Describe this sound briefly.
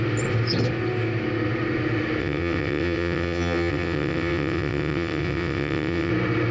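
Cat 615 elevating (paddle-wheel) scraper working: its diesel engine runs steadily under load while the elevator chains and flights churn soil into the bowl.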